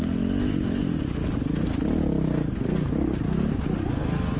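2017 Husqvarna FX 450 four-stroke single-cylinder dirt bike engine running under load, the revs rising and falling as it is ridden over a rough rocky trail, with scattered clicks and clatter.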